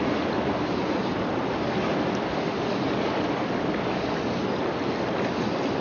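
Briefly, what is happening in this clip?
A river running high after a flood, with a steady rush of water.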